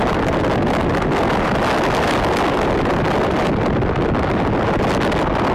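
Loud, steady wind buffeting the microphone from a fast-moving Toyota Fortuner driving over desert sand, with the vehicle's running noise underneath.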